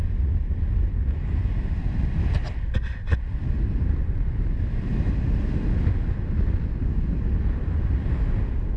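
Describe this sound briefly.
Wind buffeting the microphone of a helmet- or harness-mounted action camera in paraglider flight: a loud, steady low rumble.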